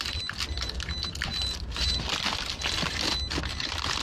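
Close rustling and crackling: a dense run of irregular small clicks with a low rumble underneath, the handling noise of a moving camera and its microphone.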